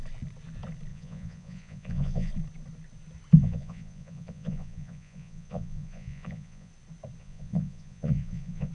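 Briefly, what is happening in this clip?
Small waves lapping and slapping against a plastic kayak hull, with irregular dull knocks. The sound is mostly low and dull.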